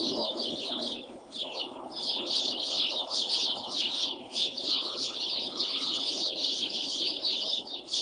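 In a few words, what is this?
birds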